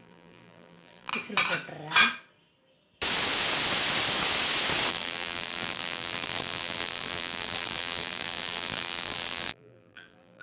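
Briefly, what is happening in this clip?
Stovetop pressure cooker letting off steam through its weighted vent.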